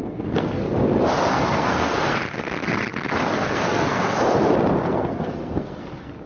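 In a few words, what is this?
wind noise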